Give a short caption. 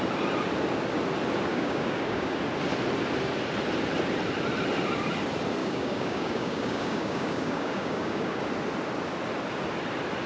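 Surf breaking and washing up a beach in a loud, steady, unbroken wash of noise.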